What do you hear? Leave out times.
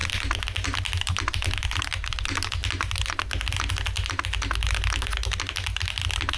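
Fast, continuous typing on a Space80 Apollo mechanical keyboard with C3 Banana Splits linear switches lubed with Krytox 205g0, in a polycarbonate plate with foam inside and GMK keycaps.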